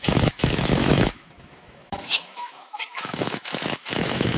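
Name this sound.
impact driver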